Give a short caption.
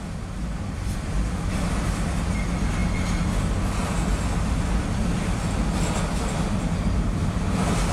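Diesel freight train passing: BNSF locomotives and autorack cars making a steady heavy rumble of engines and wheels on the rails.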